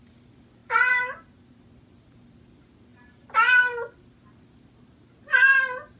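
Three recorded cat meows, about two seconds apart, played by an Amazon Echo Dot smart speaker when asked to make cat sounds.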